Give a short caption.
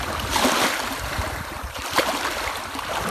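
Small sea waves lapping and washing over rocks and pebbles at the water's edge.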